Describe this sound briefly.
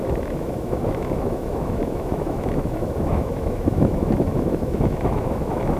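Wind rumbling steadily over the microphone of a handlebar-mounted camera on a moving bicycle.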